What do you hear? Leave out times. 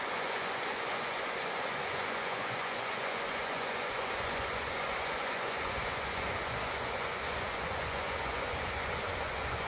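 Fast-flowing trout stream rushing over shallow riffles and rocks, a steady rush of water.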